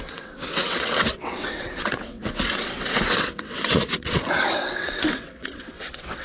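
Plastic handling noise: irregular crinkling and rustling with scattered clicks and knocks as a plastic water bottle is handled.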